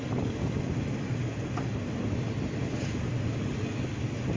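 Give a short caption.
Passenger train running along the track, heard from a carriage window: a steady rumble of the wheels on the rails.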